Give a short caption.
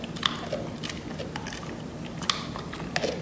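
A dog gnawing and crunching a chew stick treat: faint, irregular crunches and clicks.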